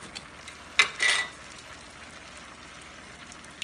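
A skillet of meat and vegetables sizzling softly under a layer of tomato sauce. About a second in comes a sharp click and a short scrape as a glass sauce jar is handled.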